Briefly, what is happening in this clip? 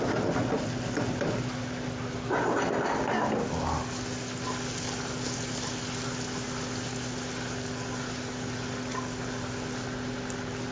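Diced apples sizzling steadily in a frying pan of melted butter and sugar as they caramelize, with a steady low hum underneath.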